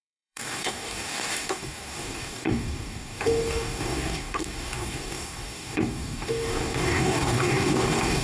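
A few sharp, isolated metallic clicks, about four spread over several seconds, from the mini lathe's carriage and carriage stop being handled, over a faint steady hum.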